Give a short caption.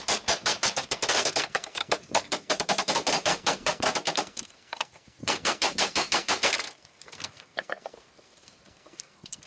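Rapid hammering on wooden slats.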